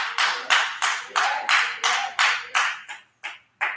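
Hand clapping in a steady rhythm, about three claps a second, dying away over the last second.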